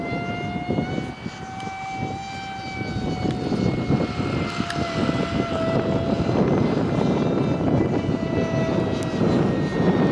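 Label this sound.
ducted fan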